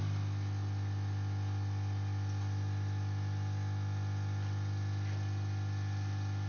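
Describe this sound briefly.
Vibratory pump of a Rocket Cellini Premium espresso machine running through an espresso shot, a strong steady hum.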